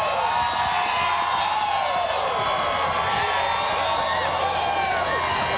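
Crowd cheering and shouting in celebration, many voices rising and falling over one another.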